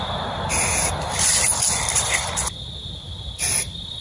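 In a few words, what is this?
spray can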